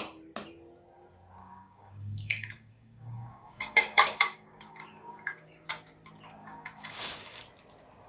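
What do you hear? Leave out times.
A metal spoon beating egg in a small stainless steel bowl, making quick clinks and scrapes against the metal.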